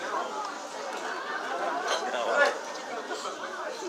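Spectators' voices chattering over one another, several people talking and calling out at once with no single clear speaker.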